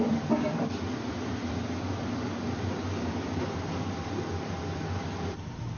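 Steady hum and hiss of room noise in a small restaurant, with the high hiss dropping away about five and a half seconds in.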